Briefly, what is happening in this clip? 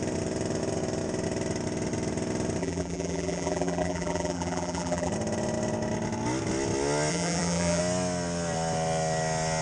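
Ski-Doo snowmobile engine running under way on a trail, its note rising and falling with the throttle.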